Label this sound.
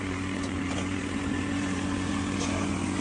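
engine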